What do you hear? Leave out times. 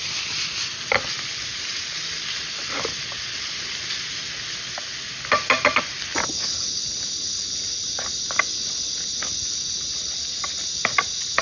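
Minced meat frying in a frying pan of potatoes and onions over a campfire.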